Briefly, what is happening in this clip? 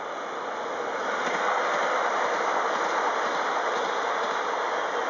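An NS Sprinter electric commuter train passing by.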